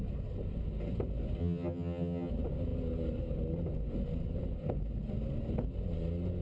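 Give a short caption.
Rally-prepared Dacia Duster's engine heard from inside the cabin while driving off-road, the revs rising and falling as it is worked through the gears, with scattered knocks and rattles from the car over the ground.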